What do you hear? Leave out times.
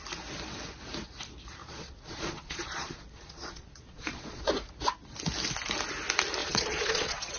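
Plastic crinkling and rustling with irregular small crackles as a rolled diamond painting canvas, covered with its plastic film, is unrolled and handled.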